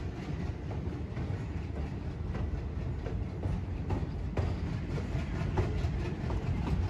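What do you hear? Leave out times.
Passenger train running behind WDG3A ALCO diesel locomotives: the steady low note of the locomotives' diesel engines under the clatter of wheels over the rails.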